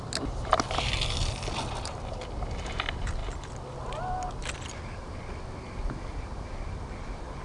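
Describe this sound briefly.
Wind buffeting the microphone, a steady low noise, with a few short clicks and faint snatches of voice.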